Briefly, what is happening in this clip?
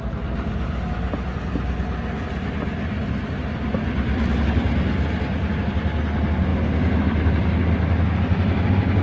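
A pair of Canadian Pacific diesel locomotives running under load as they pull freight cars through the yard.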